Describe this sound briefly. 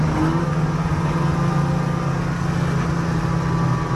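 Two-stroke snowmobile engine running at trail speed, heard from the sled it drives.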